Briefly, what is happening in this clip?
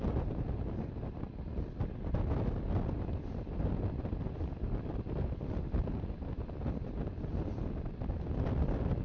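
Wind buffeting the microphone at the open window of a moving passenger train, over the steady running noise of the carriage on the rails.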